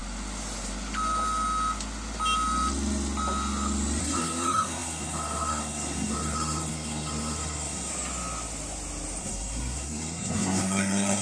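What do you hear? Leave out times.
Caterpillar 140GC motor grader's diesel engine running, its note rising and falling.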